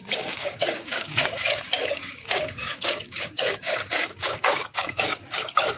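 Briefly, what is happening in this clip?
Cow being milked by hand: rhythmic squirts of milk from alternating teats hissing into a metal pail.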